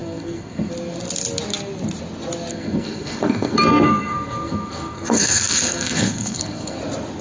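A small glass dish clinks as a peeled garlic clove is put into it, and the clink rings on as one steady tone for about a second and a half until a sharp tap cuts it off. Quieter small scrapes and taps come from garlic being peeled with a knife over an enamel bowl.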